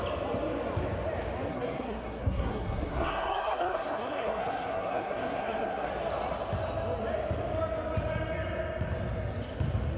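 A basketball being dribbled on a hardwood gym floor, the bounces echoing in a large hall, with players' indistinct voices calling out.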